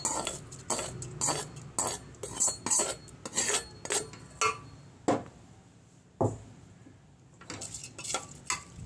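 Metal spoon scraping and clinking against a kadai as the mustard-seed and curry-leaf tempering is tipped into a pressure cooker of cooked chayote kootu. A rapid run of sharp clinks and scrapes pauses about six seconds in, then more clinks come near the end.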